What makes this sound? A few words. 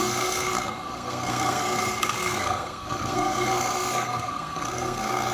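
wood lathe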